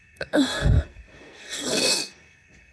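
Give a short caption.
A woman's induced sneezes.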